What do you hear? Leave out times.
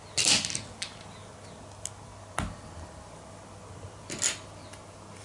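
Small K'nex plastic pieces clicking and snapping together as rods are pushed into a connector by hand: a handful of separate sharp clicks.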